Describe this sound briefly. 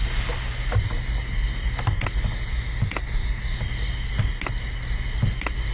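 Computer mouse clicking.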